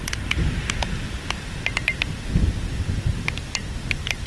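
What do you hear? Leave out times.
Distant thunder rumbling low and unevenly, with scattered sharp ticks and clicks over it at irregular intervals.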